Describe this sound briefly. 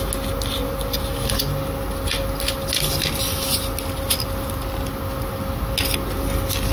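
Small metal parts of a tin toy car clicking and clinking as they are handled: a wire axle assembly and wheels being fitted to a pressed-tin chassis.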